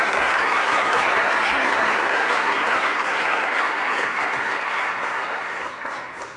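An audience applauding loudly, holding steady and then dying away over the last couple of seconds.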